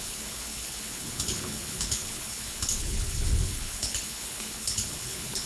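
Computer mouse button clicked about seven times, faintly, each click a quick press-and-release pair. A soft low rumble sits a little past halfway.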